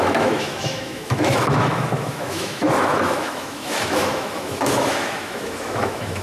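Table football being played on a Leonhart foosball table: the ball and the plastic players clack and knock hard, with about five sharp hits spread irregularly through the rally.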